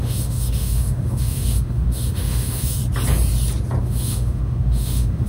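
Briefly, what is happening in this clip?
Pencil strokes scratching on drawing paper as a bottle outline is sketched: many short, uneven strokes in quick runs, over a low steady hum.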